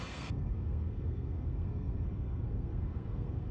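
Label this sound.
car interior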